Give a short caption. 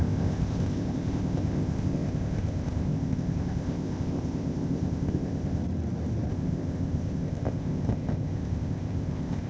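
A coupled pair of Tatra T3 (MTTCh) trams running along the track between stops, heard from aboard: a steady low rumble of the running tram on the rails.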